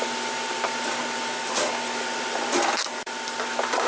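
A few knocks and a scrape as a plastic dust-bath bowl is set down in a wire chinchilla cage, the loudest a little under three seconds in, over a steady hum.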